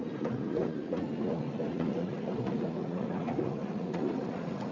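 Scenic World's Scenic Railway carriage running along its steep track, heard from on board: a steady rumble of wheels on rail with irregular clicks and clacks.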